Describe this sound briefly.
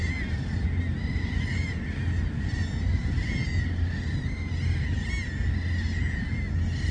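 Steady low rumble of surf breaking on a rocky shore.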